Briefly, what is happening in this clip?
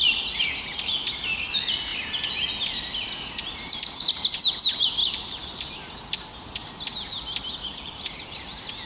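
Songbirds chirping and singing.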